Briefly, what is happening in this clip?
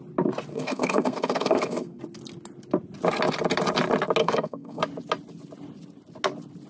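Blue shop rag rubbing as steel ring-gear bolts are wiped clean of oil and brake cleaner.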